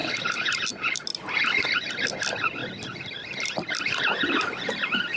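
Shimano spinning reel being cranked in under the load of a hooked fish, its gears whirring with a steady run of rapid clicks, and one sharper click about three and a half seconds in.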